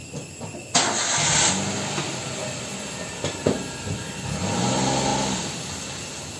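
An engine running, with noise that starts suddenly about half a second in and a low pitched hum through the middle.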